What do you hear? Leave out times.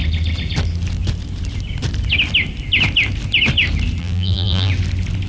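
Birds calling in repeated high chirping phrases.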